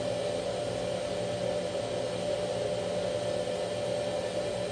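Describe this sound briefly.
Steady mechanical hum of an M7 railcar's equipment, heard inside its small restroom, with a constant mid-pitched tone over a lower drone.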